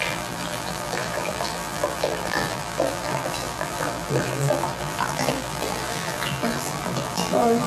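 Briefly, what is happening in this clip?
Vegetable oil being poured from a plastic bottle through a plastic funnel into an empty plastic bottle: a faint trickle.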